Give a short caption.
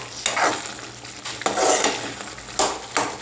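Metal spoon stirring a potato curry in a metal pan, scraping and clinking irregularly against the pan over the steady hiss of the simmering liquid.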